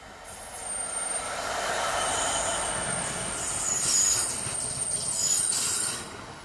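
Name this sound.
train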